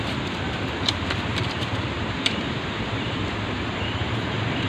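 Steady outdoor background hiss with a low hum that grows louder in the second half, and a few faint ticks.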